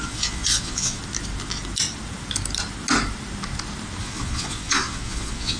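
Plastic battery cover and housing of a handheld scanner pistol grip being handled and pressed into place: a handful of small, sharp clicks and taps over a quiet background, the loudest about three seconds in.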